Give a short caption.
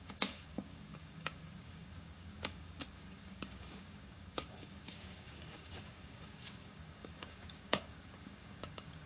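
Scattered sharp clicks and taps of a retail watch box's packaging being handled and worked at to open it, at uneven intervals, over a low steady hum.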